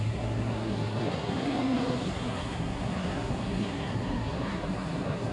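Street traffic: a motor vehicle's engine running close by over steady road noise, its pitch rising and falling about one and a half seconds in.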